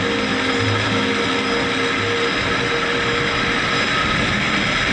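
Water-balanced cliff railway car running down its steep track: a steady mechanical clatter and hiss of wheels, cable and pulleys, with a hum that fades out about four seconds in.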